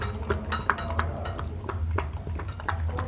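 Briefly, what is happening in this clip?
Puppy lapping water from a stainless steel bowl.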